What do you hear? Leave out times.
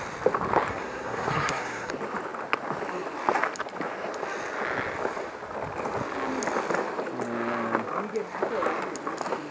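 Footsteps on the planks and steps of a cable suspension bridge, with scattered clicks and knocks throughout.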